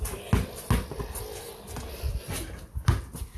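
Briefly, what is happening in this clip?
Basketball being dribbled on a concrete driveway: a series of sharp bounces at uneven spacing, with sneakers scuffing between them.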